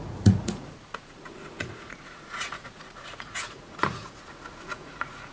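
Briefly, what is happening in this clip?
Foam-core board being handled and pierced with a wooden skewer.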